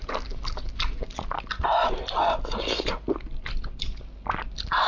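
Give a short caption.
Close-up mouth sounds of a person eating soft, fatty fish with chopped chili: biting and wet chewing with a steady run of sharp smacking clicks.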